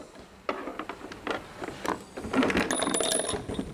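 A tool case full of metal sockets and spanners being handled and opened on a workbench: a run of knocks and clinks, with the loose tools rattling and clattering inside, busiest a little after halfway.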